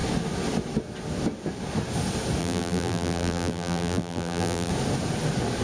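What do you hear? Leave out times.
Narrow-gauge steam train hauled by locomotive 99 6101, running steadily, heard from an open side window of the train: a continuous rush of the running train mixed with wind buffeting the microphone.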